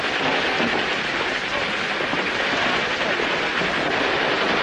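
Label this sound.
background noise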